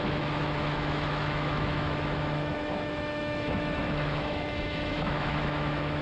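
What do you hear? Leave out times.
Radio-controlled model airplane's engine and propeller running steadily, heard from a camera mounted on the plane, with air rushing over the microphone.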